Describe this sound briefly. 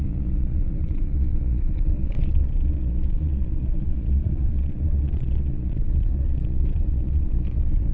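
Road vehicle driving, heard from inside: a heavy, steady road-and-wind rumble with an engine hum that slowly rises in pitch and occasional brief rattles.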